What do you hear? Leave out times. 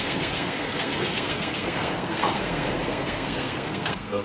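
Many press camera shutters clicking in rapid bursts over the steady hubbub of voices in a crowded room.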